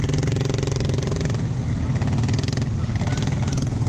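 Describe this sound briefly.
ATV (quad bike) engine running steadily under the rider, heard from the machine itself, with tyre and mud noise as it rides a wet dirt trail.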